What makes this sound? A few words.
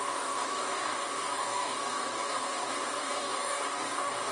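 metal lathe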